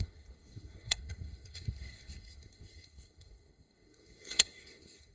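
Hand pruning shears working on young walnut shoots: a few light clicks as the blades are set and handled, then one sharp snip near the end.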